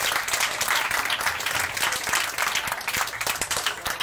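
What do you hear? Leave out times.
Audience applauding.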